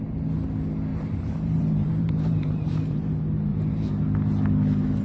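Steady low hum of a running motor, a little louder from about a second in, with a few faint soft clicks over it.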